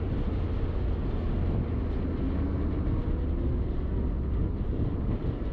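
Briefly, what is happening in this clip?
Motorcycle engine running at road speed under a constant rush of wind noise, its note rising and falling as it speeds up and eases off.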